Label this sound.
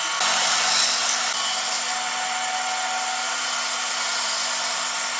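band saw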